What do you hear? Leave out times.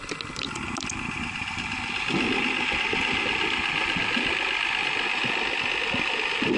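Water noise heard through an underwater camera: a muffled, steady wash with a faint continuous hum and low rumbling, broken by scattered sharp clicks.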